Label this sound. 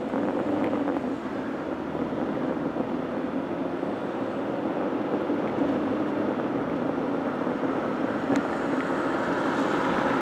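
car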